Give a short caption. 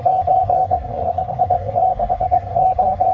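Morse code (CW) from an amateur HF transceiver: a single beep tone keyed on and off in quick dots and dashes, over band noise that swells and fades in the receiver's narrow passband.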